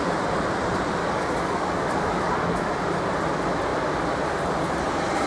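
Steady rumble of Hamburg U-Bahn trains running on the elevated viaduct, blended with city traffic noise.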